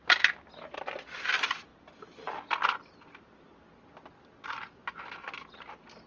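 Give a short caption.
Black plastic blower motor housing parts being handled and set down on paving stones.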